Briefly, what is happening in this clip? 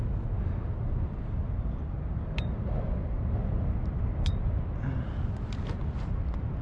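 A steady low outdoor rumble.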